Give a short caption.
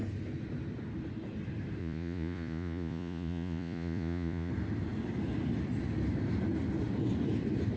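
Double-stack intermodal well cars of a freight train rolling past on steel wheels.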